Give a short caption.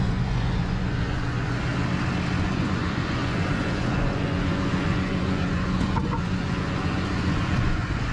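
Tow truck engine running steadily at idle, a low even hum.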